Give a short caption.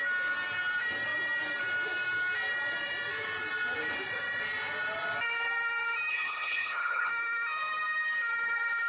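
Several emergency-vehicle sirens sounding at once: two-tone Martinshorns stepping back and forth between two pitches, overlapped by wail sirens slowly rising and falling.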